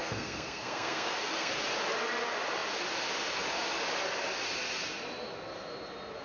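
A linear transfer machine running: a steady, dense mechanical noise with a strong hiss. The hiss drops away about five seconds in and returns near the end.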